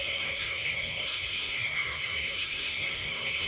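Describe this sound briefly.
Cordless angle grinder with a cut-off disc cutting through perforated steel angle.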